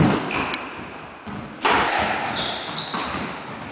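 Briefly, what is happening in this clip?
Squash rally.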